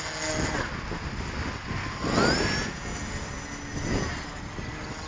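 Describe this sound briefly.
Radio-controlled model airplane flying overhead.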